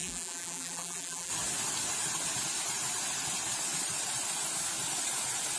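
Small forest waterfall cascading over rock into a stream: a steady hiss of running, splashing water.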